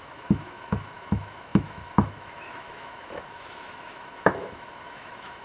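Glue stick dabbed against paper on a cutting mat: seven soft knocks, about two a second, then a sharper knock about four seconds in.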